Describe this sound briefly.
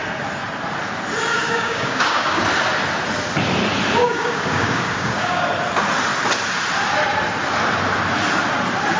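Ice hockey being played in an indoor rink: steady scraping of skates on ice and clacks of sticks and puck, with several sharp knocks.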